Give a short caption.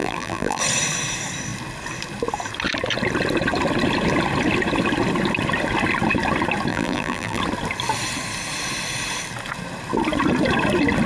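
A scuba diver breathing through a regulator underwater.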